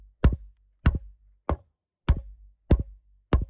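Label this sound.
hammer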